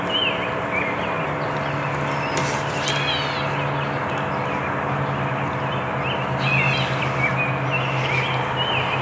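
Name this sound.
bird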